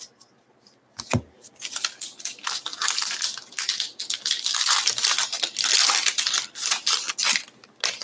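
Trading-card pack wrapper being torn open and crinkled by hand, a dense crackling rustle lasting several seconds. A single knock comes about a second in.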